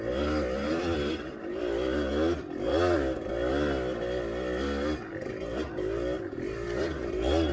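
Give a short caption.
Kawasaki KDX two-stroke dirt bike engine revving up and down again and again, its pitch rising and falling as the throttle is worked on a slick, muddy trail.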